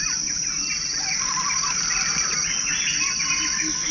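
Riverside dusk chorus: a steady high insect drone, with many short bird chirps and whistles over it and a faint low note pulsing underneath.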